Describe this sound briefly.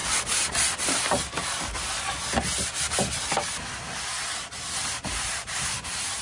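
Sandpaper rubbed by hand in quick back-and-forth strokes along a balsa-wood wing leading edge, smoothing and rounding it after planing.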